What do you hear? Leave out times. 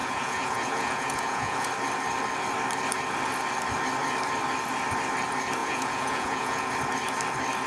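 Hot-air popcorn popper roasting coffee beans: the fan and heater run with a steady whir and hum while the beans give scattered faint snaps, like puffed rice cereal.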